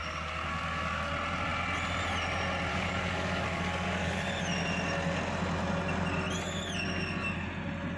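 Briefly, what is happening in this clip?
Farm tractor's diesel engine running under load as it pulls a seed drill sowing cotton. The engine grows louder and steadier as the tractor comes close.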